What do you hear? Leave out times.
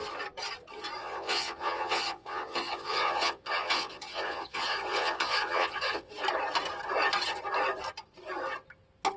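Objects being handled.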